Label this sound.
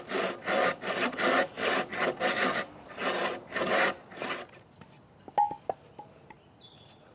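saw and axe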